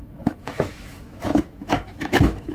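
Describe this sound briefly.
Packaging being handled: a series of sharp knocks and taps.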